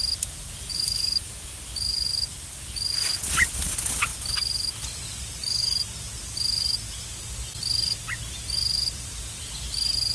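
An insect chirping in a steady, high-pitched rhythm, roughly one and a half chirps a second. It is faint. There is a brief rustle about three and a half seconds in, and a few short, faint chirps are scattered through.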